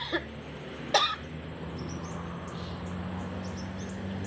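A person coughing twice, about a second apart, over a steady low hum.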